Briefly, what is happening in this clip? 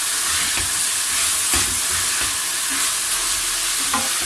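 Bacon, onion and freshly added grated carrot sizzling as they fry in a metal pot, stirred with a wooden spoon that scrapes and knocks against the pot at irregular moments.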